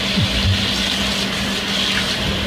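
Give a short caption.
Water running from a Moen single-handle kitchen faucet into the sink basin.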